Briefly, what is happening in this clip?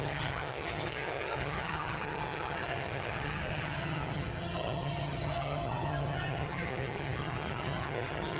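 Basketball being dribbled on a hardwood gym floor during play, with players' and spectators' voices echoing around a large hall.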